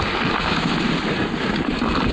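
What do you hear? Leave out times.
Mountain bike ridden over rocky dirt singletrack: tyres rolling and crunching over dirt and rock, with many small knocks and rattles from the bike, and wind noise on the microphone.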